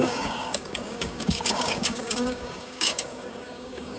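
Honeybees buzzing around their hives as a faint steady hum, with a few sharp clicks and knocks from hands working on the apiary fence.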